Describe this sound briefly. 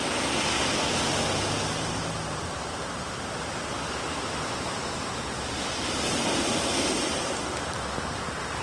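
Sea waves breaking and washing up a pebble beach.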